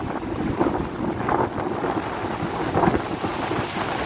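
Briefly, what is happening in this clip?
Wind buffeting the phone's microphone on the deck of a ship in rough sea, with the rush of white water along the hull.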